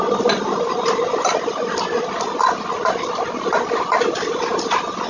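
Metal spoon and fork clicking and scraping against a ceramic plate, short clicks of varying loudness about twice a second, over a faint steady hum.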